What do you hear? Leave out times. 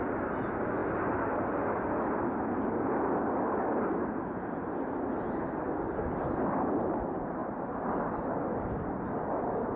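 Steady jet roar from a formation of Aermacchi MB-339 jet trainers flying overhead.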